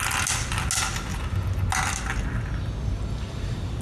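Small 4.5 mm steel balls clinking against each other and a glass bowl as a hand picks one out: a few sharp metallic clicks within the first two seconds.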